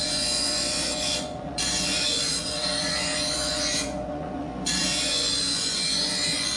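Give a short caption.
Bench grinder sharpening a dull steel lawn mower blade.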